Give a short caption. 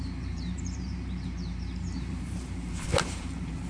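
Golf pitching wedge striking the ball off the tee.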